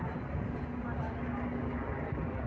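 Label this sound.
engine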